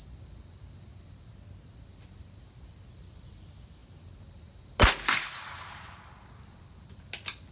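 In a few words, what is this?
rifle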